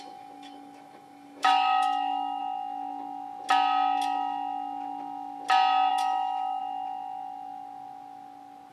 Asnières-sur-Oise, France - Abbaye de Royaumont - clocher
Abbaye de Royaumont
Clocher : 7h - 8h et 10h
Île-de-France, France métropolitaine, France, 13 October 2017